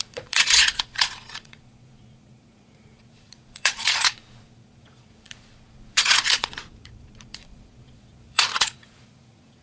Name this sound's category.
Sound effects > Objects / House appliances